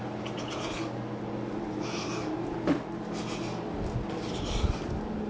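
Six-week-old blue nose pit bull puppies growling and scuffling in a tug-of-war game, in irregular bursts with a sharp click about halfway through, over a steady low hum.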